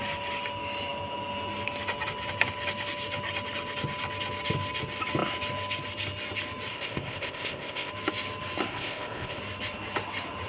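A sponge with metal fibres scrubbing limescale off the glass of a washing machine door: a continuous rasping rub made of quick back-and-forth strokes.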